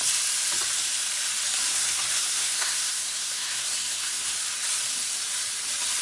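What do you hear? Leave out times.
Shredded salted fish, onion and garlic sizzling in hot oil in a stainless steel pot while a wooden spoon stirs them, with scattered sharp knocks of the spoon against the pot.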